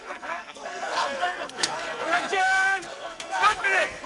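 Several men's voices talking and calling over one another, with one drawn-out shout about two and a half seconds in.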